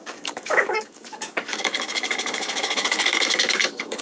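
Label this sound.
ratchet wrench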